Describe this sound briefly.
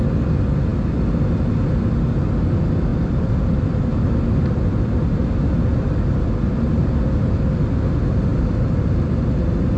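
Steady cabin noise of an Airbus A320 climbing after takeoff: the engines and rushing air are heard through the fuselage as an even low drone, with a faint steady hum in it.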